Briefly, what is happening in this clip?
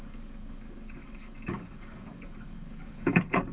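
Steady low rumble of a small fishing boat sitting on the water.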